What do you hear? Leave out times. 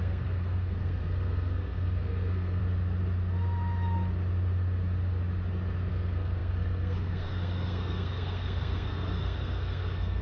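Steady low hum inside a commuter rail coach standing at a platform.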